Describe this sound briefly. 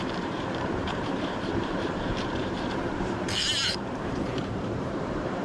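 Steady rushing of a shallow river flowing over stones.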